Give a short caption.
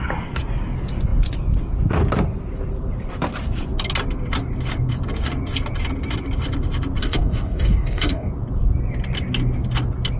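Socket ratchet clicking in quick runs as 10 mm bolts are backed out.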